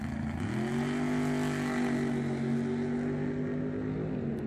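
High-performance car engine held at raised revs on a drag-strip starting line, as a car stages before launch. Its steady pitch steps up about half a second in, holds, and eases back down near the end.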